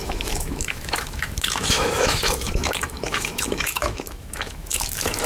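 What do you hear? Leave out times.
Close-miked eating of saucy, spicy stir-fried instant noodles: wet chewing, smacking and slurping mouth sounds with small clicks throughout.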